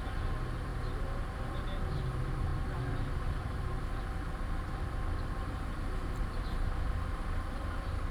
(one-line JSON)
{"title": "新屋福興宮, Taoyuan City - In the square of the temple", "date": "2017-09-21 10:58:00", "description": "In the square of the temple, Bird call, Tourists, Hot weather, Binaural recordings, Sony PCM D100+ Soundman OKM II", "latitude": "24.94", "longitude": "120.99", "altitude": "9", "timezone": "Asia/Taipei"}